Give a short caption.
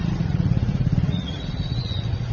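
A vehicle engine idling close by: a steady low rumble with a fast, even pulse. A faint high warbling tone sits above it.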